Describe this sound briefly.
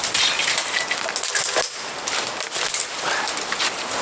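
Irregular snapping and cracking of dry wood and twigs, with rustling in branches, as a thin tree is worked by hand.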